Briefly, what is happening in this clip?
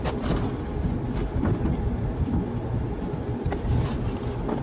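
Irregular light clicks, taps and scraping, as of hands working with tools and parts.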